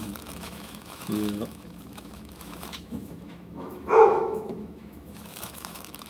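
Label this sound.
dog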